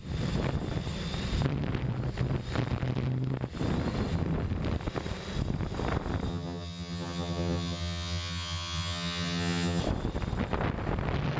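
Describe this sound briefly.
An octocopter's eight electric motors and propellers running in flight, heard close up from a camera on the airframe: a loud, steady hum whose pitch shifts up and down as the motors change speed, over a constant high whine. Wind rushes over the microphone.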